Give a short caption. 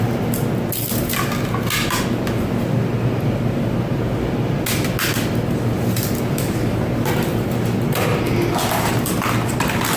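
Unboxing packaging being handled.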